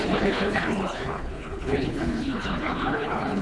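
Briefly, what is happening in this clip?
Crowd chatter: many people talking at once in a large room.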